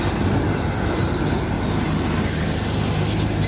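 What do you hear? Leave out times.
Hino 500 series truck's diesel engine pulling uphill, a steady heavy drone that grows louder as the truck comes closer.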